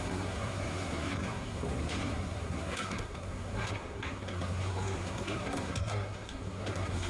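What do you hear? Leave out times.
Komatsu PC200 hydraulic excavator's diesel engine running steadily while it digs dirt.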